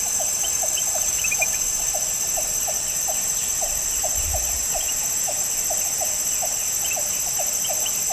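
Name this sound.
forest ambience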